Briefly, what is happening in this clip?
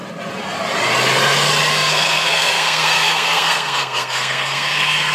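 Toyota Land Cruiser 4x4 engine revving hard under load as it climbs a snowy slope, with the rushing hiss of its wheels spinning and throwing snow.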